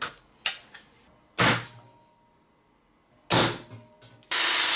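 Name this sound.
drill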